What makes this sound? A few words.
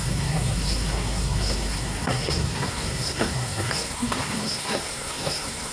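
insect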